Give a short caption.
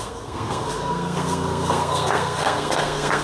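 Footsteps and knocks of a hand-carried camera on the move.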